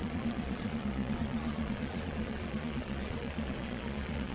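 An engine running steadily at a constant speed: a steady droning hum with a slight regular pulse.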